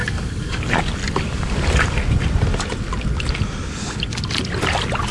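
A gaffed yellowtail thrashing at the side of a plastic kayak: scattered short splashes and knocks over a low, steady rumble.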